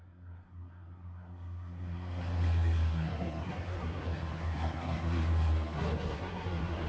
Fengzheng Rd., Shoufeng Township - Train traveling through
the sound of Train traveling through, Traffic Sound, Very hot weather
Zoom H2n MS+XY
Shoufeng Township, Hualien County, Taiwan, 28 August 2014, 12:39